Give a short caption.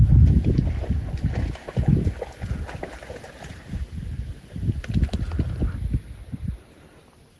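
Irregular low rumbles and thumps with some rustling, the kind of wind and handling noise a phone microphone picks up outdoors.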